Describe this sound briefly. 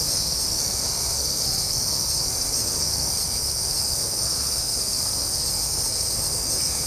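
Chorus of large brown cicadas (aburazemi) buzzing in one loud, steady, high-pitched drone that never lets up.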